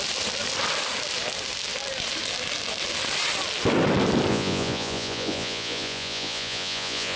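Fireworks going off, a steady crackling hiss. One loud bang about four seconds in, trailing off in a rumble.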